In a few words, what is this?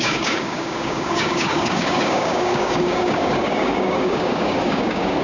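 train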